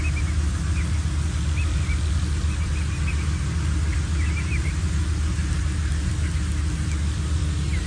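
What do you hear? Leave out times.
Steady low rumble on the outdoor wildlife-camera microphone.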